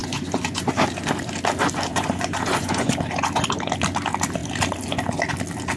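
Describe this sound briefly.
A dog eating a soft meal of shredded chicken, rice, beans and vegetables from a bowl.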